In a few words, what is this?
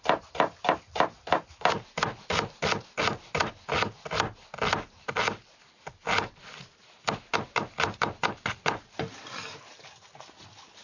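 knife chopping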